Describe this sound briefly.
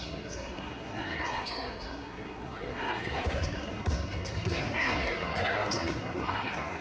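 Basketball dribbled on a hardwood gym floor, its bounces thudding and echoing around a large gymnasium, over the chatter and calls of spectators and players.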